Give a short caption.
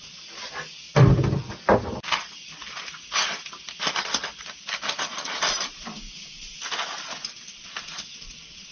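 Woodworking by hand: single knocks and rougher strokes on wood.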